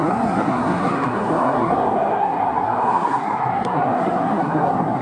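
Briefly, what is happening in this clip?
Indoor ice hockey game: skates scraping and carving on the ice, with sharp clacks of sticks and puck, under the steady din of the rink and spectators. A faint held tone wavers in pitch through much of it.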